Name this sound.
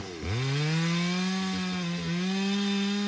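chainsaw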